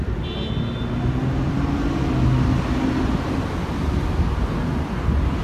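City street traffic. A car's engine hum swells as it passes, over a steady low rumble of traffic, with a brief high squeak about half a second in.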